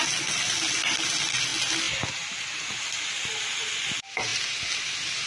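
Sliced onion sizzling in hot oil with fried garlic and ginger as it is stirred in the pan, with a few sharp knocks of the utensil on the pan; the sizzle is loudest in the first two seconds. After a brief break a little past four seconds, carrot strips sizzle as they are stirred in.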